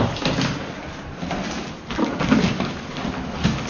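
Irregular handling noises: scattered knocks, scrapes and rustles from an unboxed mountain-bike frame and its packaging being moved about.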